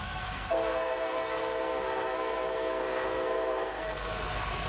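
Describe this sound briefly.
Diesel freight locomotive's air horn, led by a CSX ST70AH, sounding the grade-crossing signal.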